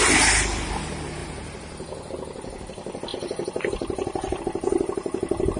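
Compressed air hissing from an air-compressor blow gun in a short blast of about a second near the start, blowing leftover old oil out of a motorcycle engine's oil drain, then dying down.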